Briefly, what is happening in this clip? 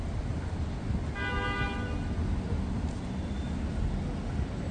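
Steady low street and traffic rumble.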